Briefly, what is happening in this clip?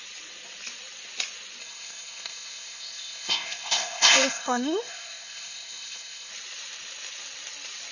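Rice and moong dal sizzling as they fry in ghee in a pressure-cooker pot, stirred with a slotted metal spatula that scrapes and clicks against the pot.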